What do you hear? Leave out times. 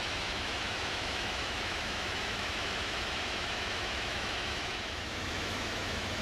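Auto shredder residue processing line running: a loud, steady industrial machine noise from the conveyors, separators and air-handling equipment.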